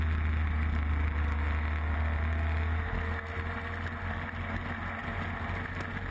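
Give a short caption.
Classic racing sidecar's engine running hard at speed on track, its pitch rising and falling several times through the lap, over a heavy low rumble.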